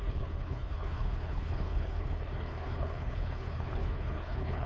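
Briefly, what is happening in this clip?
Caterpillar 140H motor grader's diesel engine running steadily with a deep, even hum, heard close from on top of the machine.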